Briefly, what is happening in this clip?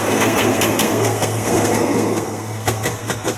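Ohmi Railway 800-series electric train running away along the line.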